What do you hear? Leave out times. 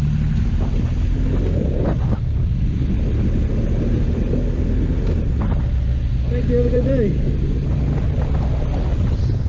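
Motorcycle engine running under way.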